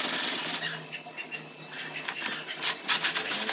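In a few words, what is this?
scraping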